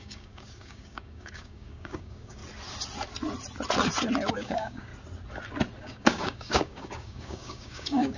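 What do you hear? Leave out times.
Paper and cardboard being handled: receipts folded with a few small clicks.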